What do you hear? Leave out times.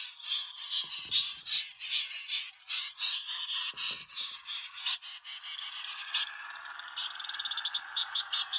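Snipe calls from a trapping lure recording.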